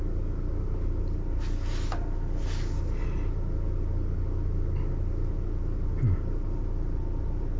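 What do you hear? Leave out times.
Steady low background rumble.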